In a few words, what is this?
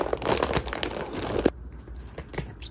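snack bag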